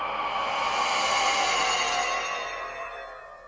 Sound effects > Other
Monster Death
This sound has been made by me in Audacity! Use it anywhere you want!
pain, death, creature, whisper, breath, monster